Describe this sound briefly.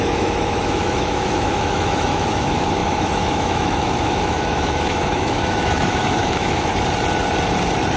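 Tractor-mounted forestry mulcher at work: the tractor's engine runs steadily under load as the mulcher shreds brush, a continuous drone with a steady whine over it.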